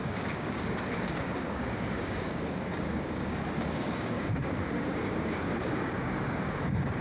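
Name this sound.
ambient noise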